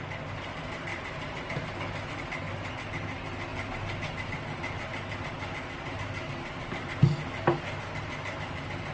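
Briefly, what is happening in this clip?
Puri dough being rolled out with a wooden rolling pin on a round stone rolling board (chakla): a steady low rumble.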